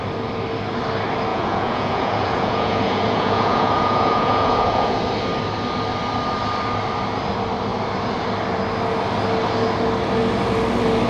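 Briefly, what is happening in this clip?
Aircraft engines running: a steady whine over a broad rushing noise, swelling slightly a few times.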